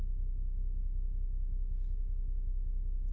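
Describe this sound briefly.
Steady low rumble inside the Audi S7's cabin.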